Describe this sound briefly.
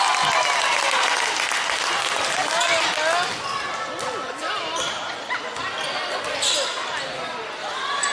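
Basketball game in a gym: a ball bouncing on the hardwood court among shouting voices, echoing in the hall.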